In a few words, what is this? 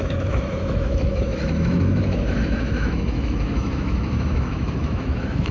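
vehicle engine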